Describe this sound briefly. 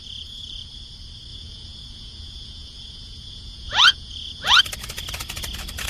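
Steady cricket-like insect chirring in the background.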